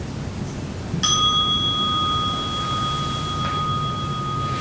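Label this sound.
bell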